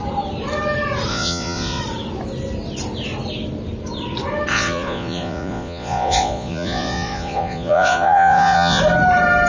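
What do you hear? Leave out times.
Chickens clucking in the background.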